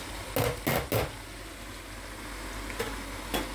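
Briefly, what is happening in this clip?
Sliced onions and peppers sizzling in a frying pan, with a string of sharp knocks and scrapes as chopped peppers are tipped in from a chopping board and a wooden spatula strikes the pan: three quick knocks.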